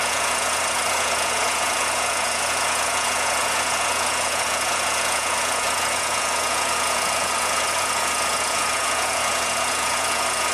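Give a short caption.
Steady mechanical running noise with hiss, typical of a 16mm film projector running while a silent film is transferred. The level and tone stay even throughout, with no sound from the steam locomotive itself.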